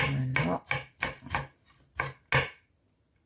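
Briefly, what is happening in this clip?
Kitchen knife chopping shallot on a wooden cutting board.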